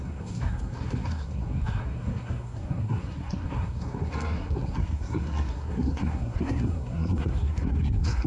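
Horse's hooves cantering on sand arena footing, a run of dull thuds that grows louder as the horse comes close, loudest near the end.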